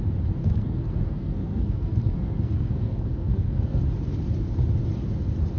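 Steady low rumble of a moving vehicle, even throughout with no distinct knocks or changes.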